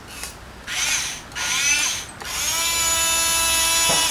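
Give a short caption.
Small geared electric motors of a homemade RC rover whining in repeated short bursts as it drives and stops, one burst a clear steady whine.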